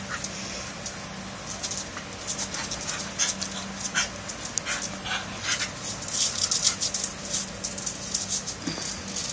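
A dog panting, many short breaths in an uneven run, over a steady low hum.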